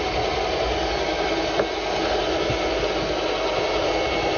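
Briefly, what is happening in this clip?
SilverCrest SSR 3000 A1 robot vacuum cleaner starting up in automatic mode and running steadily: the whir of its suction fan and brushes, with occasional brief knocks.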